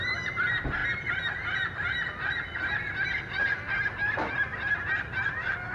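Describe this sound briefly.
A flock of birds calling in a dense, rapid chatter of short repeated notes over a steady low city hum.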